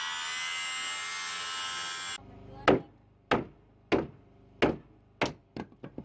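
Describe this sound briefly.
DeWalt cordless circular saw running under load as it cuts through a squared timber: a steady whine that wavers in pitch.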